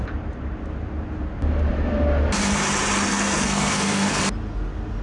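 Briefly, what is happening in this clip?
A bench grinder's spinning wheel working a small metal part held in pliers.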